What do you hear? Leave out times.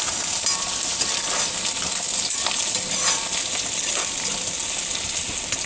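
Sliced onions sizzling in hot oil in a black wok while a metal spatula stirs them, with a few sharp clicks of the spatula against the pan. The onions are frying until they turn a little red.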